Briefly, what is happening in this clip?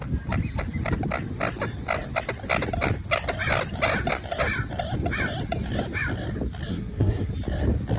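A quick run of harsh, repeated bird calls over steady wind buffeting the microphone.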